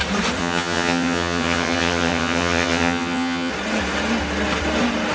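Countertop electric blender crushing ice and fruit for a fruit shake. Its motor pitch rises and falls over and over as the tamper pushes the load down into the blades.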